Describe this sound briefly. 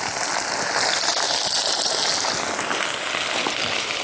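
Breaded grouper pieces frying in hot oil in a pan over a wood fire.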